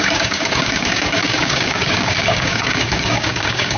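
Wire whisk beating eggs in a stainless steel mixing bowl: a rapid, steady clatter of the wires against the metal.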